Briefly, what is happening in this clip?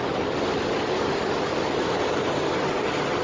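Steady, even background noise of a large factory building.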